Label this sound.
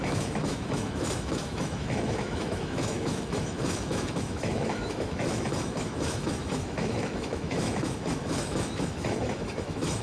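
train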